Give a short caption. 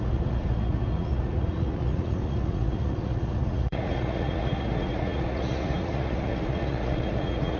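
Diesel locomotive engines running with a steady low rumble, across edited shots.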